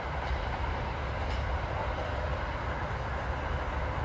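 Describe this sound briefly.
Freight train of container wagons rolling past, a steady rumble of wheels on rail with a couple of faint clicks.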